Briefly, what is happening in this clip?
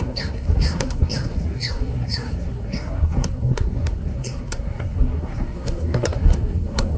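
Mountain bike riding over a rough dirt path: a steady low rumble of wind on the microphone and tyres on the ground, with frequent clicks and rattles from the bike over bumps.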